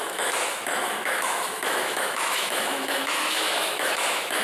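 Table tennis ball being struck with a paddle in a steady practice rhythm: a sharp tock about twice a second, each with a short ring.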